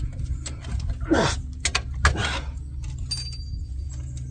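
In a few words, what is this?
brake hardware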